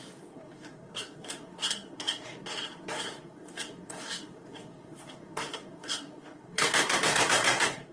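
Metal spoon scraping and clinking against a stainless steel skillet while stirring flour, sugar and cocoa into melted butter: separate strokes about twice a second, then near the end a noisy, fast clatter of about ten strokes a second for just over a second.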